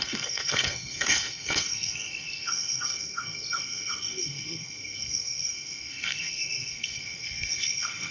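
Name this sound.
fish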